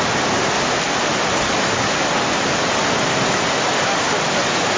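Storm-swollen stream in flood, its brown water rushing over a road in a loud, steady wash of noise.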